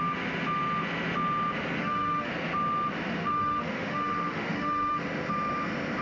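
Vehicle reversing alarm beeping at a steady pace, about three beeps every two seconds on one unchanging tone, over steady background noise.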